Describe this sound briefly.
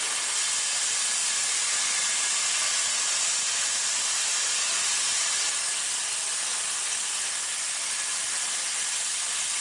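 Steam locomotive venting steam close by.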